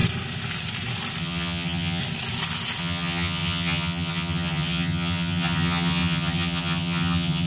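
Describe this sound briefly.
Minced-meat kababs sizzling in a little hot oil in a nonstick frying pan.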